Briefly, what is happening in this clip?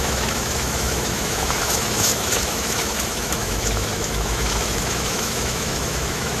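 Jeep Wrangler engine running steadily at low crawling speed, a low rumble under a broad hiss of tyres and brush.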